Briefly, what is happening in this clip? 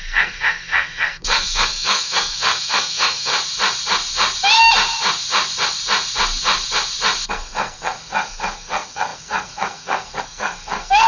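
Recorded steam-locomotive sound from a Wheeltappers 1P DCC sound decoder played through small model-railway speakers.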